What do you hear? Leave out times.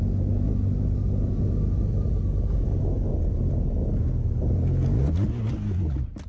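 BMW R 1200 GS boxer-twin engine running steadily as the motorcycle rides along a dirt track.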